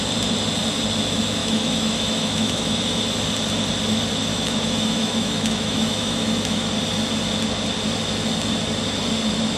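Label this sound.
welding arc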